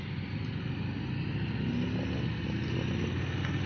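Harley-Davidson Road Glide ST's Milwaukee-Eight 117 V-twin running under throttle as the bike accelerates out of a roundabout, its note slowly getting louder, over a steady rush of wind and road noise.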